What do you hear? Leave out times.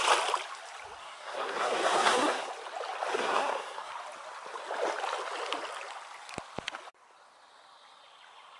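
Waders pushing through shallow river water.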